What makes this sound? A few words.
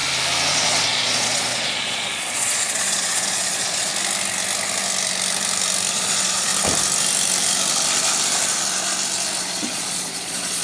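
small engine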